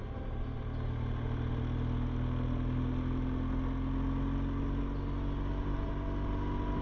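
BMW R1200GS Adventure's boxer-twin engine running steadily on the move, its pitch rising gently in the second half as the bike picks up speed. Heard from inside the rider's helmet, with a steady rush of wind and road noise.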